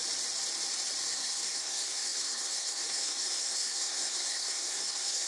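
Small geared DC motor running steadily, winding a pulley to lower a model drawbridge; an even mechanical whir with a faint squeal.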